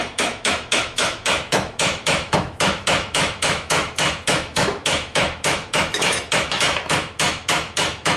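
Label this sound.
hammer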